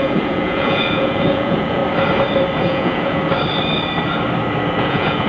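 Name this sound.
electric train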